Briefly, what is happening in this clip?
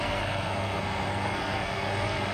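Small utility helicopter hovering overhead.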